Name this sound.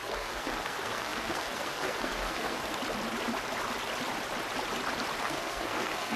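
water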